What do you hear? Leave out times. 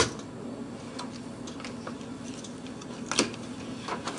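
Plastic-coated wire dishwasher racks rattling and clicking as they are handled and pulled, in scattered knocks.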